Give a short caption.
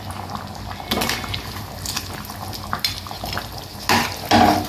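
Metal utensils against a stainless steel pot of simmering chicken gravy.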